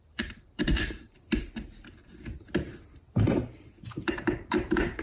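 Irregular light metallic clicks and taps of M4 bolts being set into a plate and hand-started into T-nuts in aluminium extrusion.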